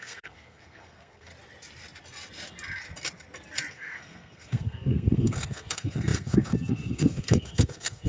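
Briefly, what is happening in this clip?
A whole bhetki being scaled and trimmed on a bonti, the fish dragged against the fixed blade.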